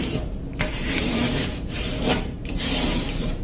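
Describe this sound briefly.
A hand and a wooden craft stick rubbing over the plastic release film of a diamond-painting canvas to smooth it flat.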